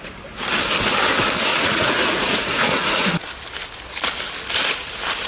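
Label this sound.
leaf litter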